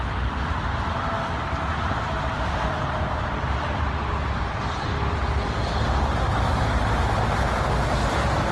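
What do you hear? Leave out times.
Steady highway traffic: cars and diesel semi trucks passing on a multi-lane highway.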